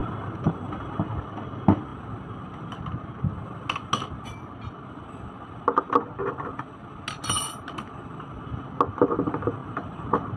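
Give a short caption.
Hard plastic clicks, knocks and rattles as a plastic ride-on swing car is handled, turned over and its wheel parts fitted, scattered irregularly over a steady background noise.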